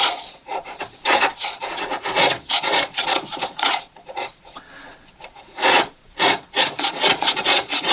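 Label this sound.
file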